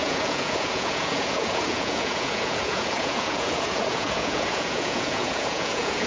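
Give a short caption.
Small rocky stream and cascade, water rushing steadily over stones.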